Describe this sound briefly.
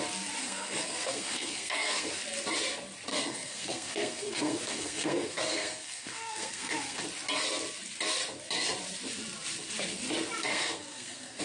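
Metal spatula scraping and clacking against a wok as rice is stir-fried with egg and chili paste, with the oil sizzling underneath.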